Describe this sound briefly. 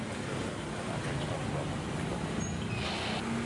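Road traffic: a steady roar of cars and trucks passing.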